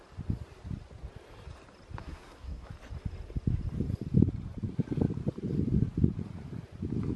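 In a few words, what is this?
footsteps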